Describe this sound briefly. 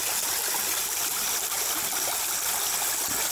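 Steady rush of flowing water around a fishing net set in the water, with a few brief sharp sounds over it.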